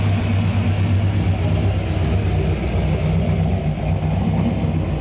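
V8 engine of a classic Chevrolet Chevelle rumbling steadily as the car rolls slowly past.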